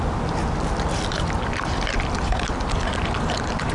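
Siberian husky chewing and biting into a whole raw mackerel: irregular wet crunches and clicks of teeth on fish, several sharper ones through the middle and near the end.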